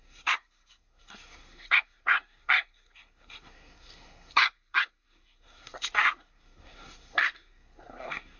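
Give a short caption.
A small dog barking over and over in short, sharp barks, often two or three in quick succession with brief pauses between.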